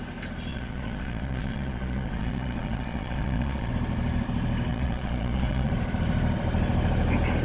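Kubota L3010 compact tractor's diesel engine running at a steady idle, getting steadily louder as the tractor and microphone come closer together.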